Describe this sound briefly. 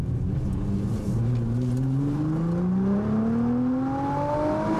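Nissan GT-R's twin-turbo 3.8-litre V6 with catless Y-pipe exhaust, heard from inside the cabin under hard acceleration, the pitch climbing and dropping sharply at quick upshifts.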